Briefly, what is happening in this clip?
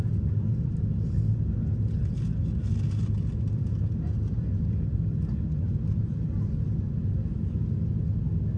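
Steady low rumble of a Boeing 747-8 cabin in flight, the GEnx engines and airflow heard from a window seat beside the wing.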